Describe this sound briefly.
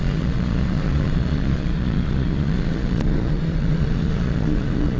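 Motorcycle engine running at a steady, unchanging speed, with road and wind noise, heard from the rider's own bike.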